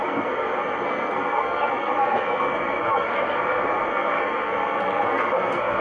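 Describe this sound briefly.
Shortwave receiver audio on the 40-metre amateur band: a steady hiss of band noise with faint, garbled voices of distant stations coming through as the set is tuned.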